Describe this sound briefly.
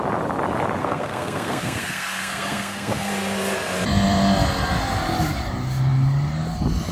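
Chevrolet Niva's engine revving as it ploughs through deep snow with its wheels spinning.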